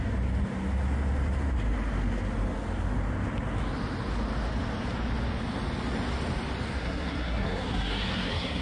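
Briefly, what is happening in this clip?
Road traffic.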